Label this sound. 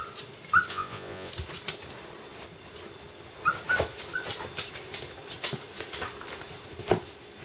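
puppy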